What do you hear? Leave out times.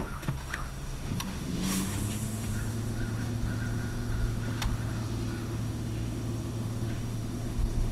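Bow-mounted electric trolling motor humming steadily.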